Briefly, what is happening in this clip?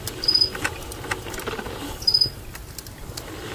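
Pen writing on paper: faint light scratching and tapping, with five short high-pitched squeaks spread through.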